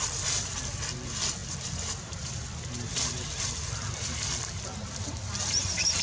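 Dry leaf litter rustling and crackling as macaques shift and scuffle on the forest floor, over a steady low rumble. About five and a half seconds in come a few short, high-pitched squeaks.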